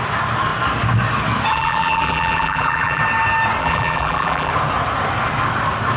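Model train running past close by, its wheels rattling on the track, with a short low thump about half a second in. A single steady horn tone sounds for nearly three seconds, starting about one and a half seconds in.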